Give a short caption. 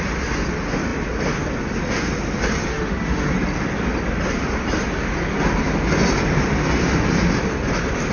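Long goods train of covered freight wagons rolling past at close range.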